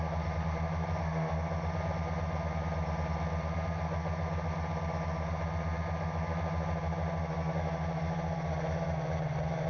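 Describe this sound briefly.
Quadcopter drone's electric motors and propellers whirring, heard close from the camera mounted on the drone: a steady high whine that wavers slightly in pitch over a strong low hum.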